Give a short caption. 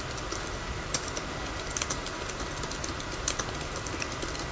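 Typing on a computer keyboard: faint, irregular key clicks as text is entered, over a low steady background hum.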